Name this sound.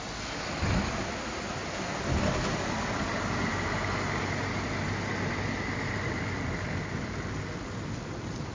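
rain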